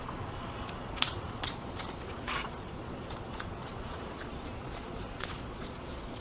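Scattered small clicks and taps of copper wire being hooked around a terminal screw and a screwdriver working on an outlet in a plastic electrical box. Near the end a high, fine rattling buzz lasts about two seconds.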